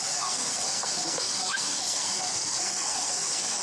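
Steady high-pitched insect drone, with a few short faint chirps and clicks scattered through the middle.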